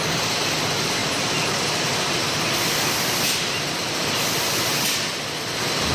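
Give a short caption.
Packaging-line machinery running steadily: conveyors and an ABB delta robot case-packing frozen product.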